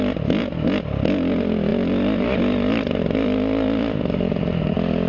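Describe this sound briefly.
Honda CRF four-stroke dirt bike engine, heard close up, being ridden with the throttle opened and closed so the engine note keeps rising and falling.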